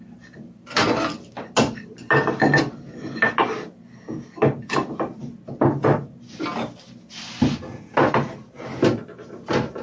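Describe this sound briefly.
Irregular wooden knocks and clicks as cherry boards are set into a wooden mitre box and a bar clamp is slid along and tightened on them.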